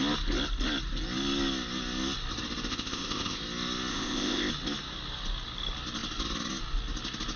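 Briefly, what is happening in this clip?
Yamaha YZ250X two-stroke dirt bike engine being ridden, revving up again and again in rising sweeps as the throttle is opened along a trail, between steadier stretches.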